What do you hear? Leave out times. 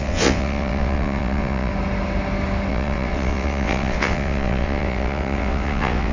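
A steady low electrical hum runs throughout, with a few scattered brief clicks and knocks from the stripped mattress cover being handled.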